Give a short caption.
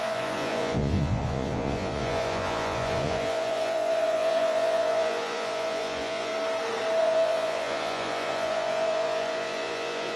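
Shark Rotator NV752 upright vacuum cleaner switched on in its hard-floor mode.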